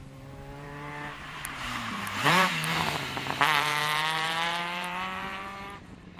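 Rally car engine revving hard as the car approaches and rushes past. About two seconds in, the revs dip and jump briefly. The engine then pulls hard away with its pitch climbing steadily, changes up about five and a half seconds in, and fades into the distance.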